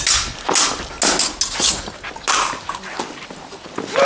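Stage swords clashing in a staged fight: an irregular run of sharp metal clacks, most of them in the first two and a half seconds, then a few more sparse ones.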